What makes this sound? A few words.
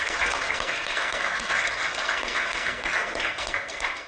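applause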